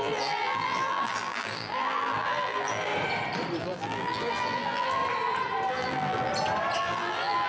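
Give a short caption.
Basketball being dribbled on a hardwood court amid overlapping shouts and chatter of players and spectators, with the echo of a large sports hall.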